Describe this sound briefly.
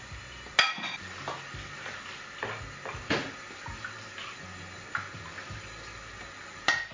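Plates and metal pots clattering in a stainless steel kitchen sink as dishes are washed by hand: irregular clinks and knocks, a few sharper than the rest.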